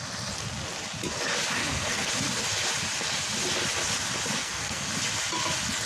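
Metal spatula stirring and scraping a thick spice paste in a stainless-steel kadai, the paste sizzling in oil as it is fried down (kosha) until the oil separates.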